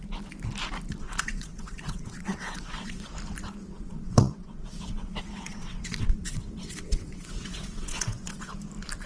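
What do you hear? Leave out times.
Chihuahua chewing and crunching cooked chicken, a steady run of small wet clicks and crackles over a faint low hum.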